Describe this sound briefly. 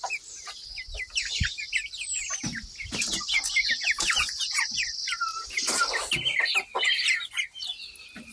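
A flock of young backyard chickens, about two to three months old, clucking and peeping as they feed, the calls short and scattered.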